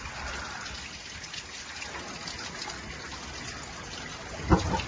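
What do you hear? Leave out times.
Water dripping and trickling in a rocky mine tunnel, a steady wet patter.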